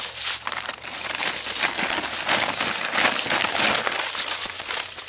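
Empty feed sack crinkling and rustling in irregular crackles as a Great Pyrenees dog noses into it and tears at it.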